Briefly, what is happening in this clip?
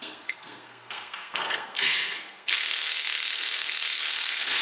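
Cordless impact wrench hammering on the pinion nut of a Jeep JK's Dana 30 front differential.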